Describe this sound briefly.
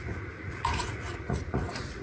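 Marker pen writing on a whiteboard.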